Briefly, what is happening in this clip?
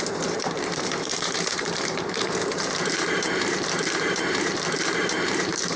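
A small taped package being unwrapped by hand.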